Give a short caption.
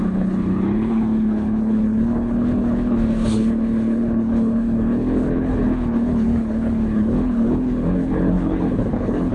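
CF Moto CForce 1000 ATV's V-twin engine running at a steady throttle.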